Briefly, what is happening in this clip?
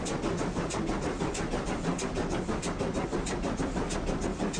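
Baldwin 2-8-2 steam locomotive working at full power on a climb, heard up close among its driving wheels: a quick, even rhythm of sharp beats over a continuous rushing running noise.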